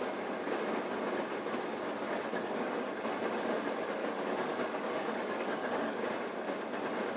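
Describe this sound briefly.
STANKO 1M63 heavy engine lathe running, its headstock gearbox and drive giving a steady, dense mechanical rattle.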